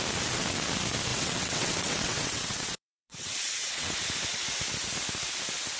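Pressure cooker hissing steadily as steam vents under pressure. A brief cut about two and a half seconds in; after it the hiss goes on a little weaker, with faint crackles.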